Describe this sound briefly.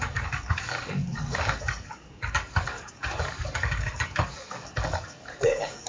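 Typing on a computer keyboard: irregular keystroke clicks.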